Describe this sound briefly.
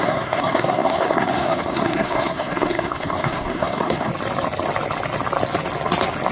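A long steel spatula clinks and scrapes against a metal wok of fish curry.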